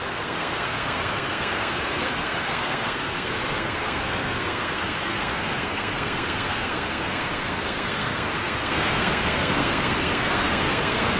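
Steady rushing of river water, a continuous even noise that gets slightly louder about eight and a half seconds in.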